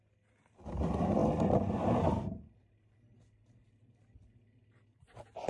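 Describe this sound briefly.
A heavy log drops into a wooden trailer bed with a single sharp thump.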